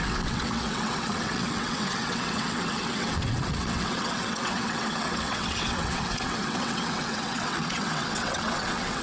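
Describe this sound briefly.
Water churning in a whirlpool vortex over a steady mechanical hum.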